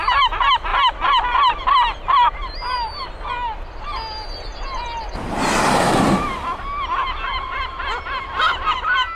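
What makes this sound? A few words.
gull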